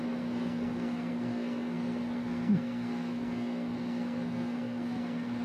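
A steady machine hum, with one short grunt sliding down in pitch a little before halfway, from the two dogs play-fighting.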